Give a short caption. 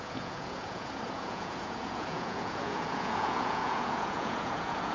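Vehicle and road traffic noise.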